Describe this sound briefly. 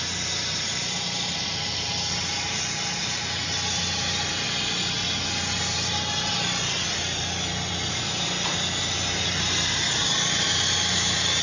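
Machinery running steadily on a rooftop.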